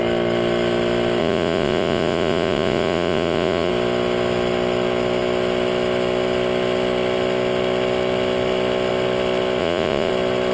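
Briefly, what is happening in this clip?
Honda Monkey's small single-cylinder four-stroke engine running steadily while riding.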